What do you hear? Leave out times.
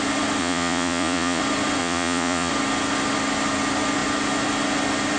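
Heckler & Koch BA 40 vertical machining center running under power: a steady, unchanging hum with a fainter whine above it.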